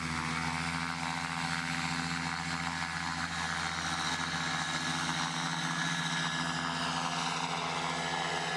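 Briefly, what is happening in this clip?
Paramotor engine and propeller revving up quickly to high power.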